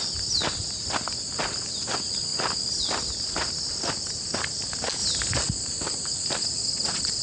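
Footsteps on a dirt path, about two steps a second, over a steady chorus of insects singing high and continuous. A sharper snap and a low thud stand out about four and a half seconds in.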